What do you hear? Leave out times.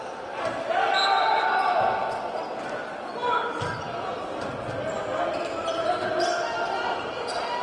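A basketball being dribbled on a hardwood court, bouncing repeatedly, with voices calling and shouting around the gym.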